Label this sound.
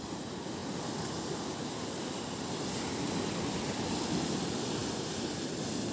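ocean waves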